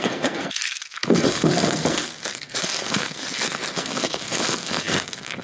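Plastic packaging bags crinkling and cardboard rustling as small parts are unwrapped from the box, in irregular crackles, with a brief dead silence about half a second in.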